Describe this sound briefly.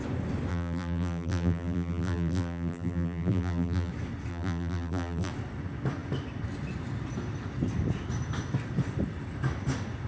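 A PKP EU07 electric locomotive hauling a container freight train past.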